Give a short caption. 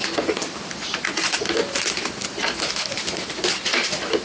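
Bubble wrap and plastic film crinkling and rustling as they are pulled off ceramic jars, with scattered small clicks.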